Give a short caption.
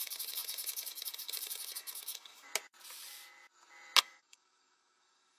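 Hand-work on a rusty diecast model car body.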